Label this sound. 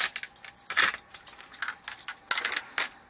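clattering objects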